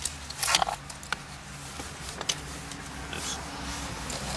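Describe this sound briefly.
A power drill runs in several short bursts.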